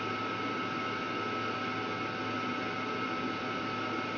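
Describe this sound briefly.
Mini laser repair machine and its fume extractor running steadily: an even fan whir with a constant high whine over it.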